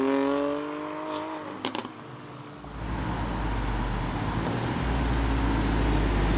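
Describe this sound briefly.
Alfa Romeo Giulia Quadrifoglio's 2.9-litre twin-turbo V6 accelerating hard.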